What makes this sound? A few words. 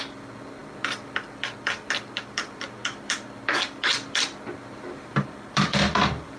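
cutting board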